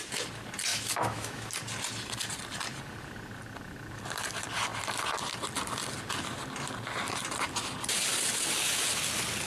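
Plastic sheeting and tissue paper crinkling and rustling under hands as they are packed around a skull mold, in irregular bursts with sharp crackles.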